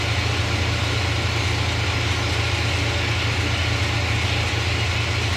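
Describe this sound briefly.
Diesel railcar engine idling while the train stands at a station.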